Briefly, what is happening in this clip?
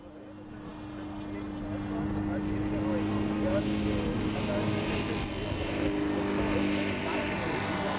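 Engine and pusher propeller of a large 1:2.5 scale Speed Canard SC-01 model aircraft running at full power on its takeoff roll.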